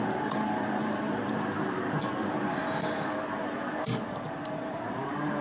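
Scattered small metallic clicks of a hook pick working the wafers of a key safe's wafer lock held under a tension wrench, with one sharper click about three and a half seconds in. A faint steady drone runs underneath.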